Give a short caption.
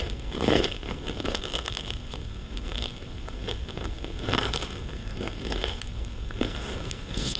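Close-up chewing and crunching of a crunchy snack, in bursts of crackly bites and chews with quieter gaps between.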